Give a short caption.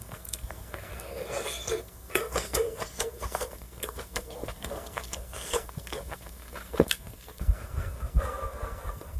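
Close-miked chewing of chewy rice cakes in a creamy, cheesy sauce.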